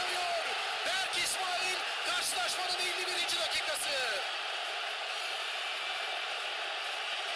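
Football stadium crowd cheering a goal: a dense mass of voices with individual shouts standing out, easing slightly about halfway through.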